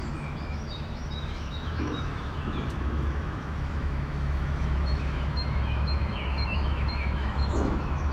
Rijeka, Croatia, Hartera, Birds-Traffic - birds-traffic
DIN 90 -> AKG C414XLS -> SD USBpre2 -> Sony PCM D50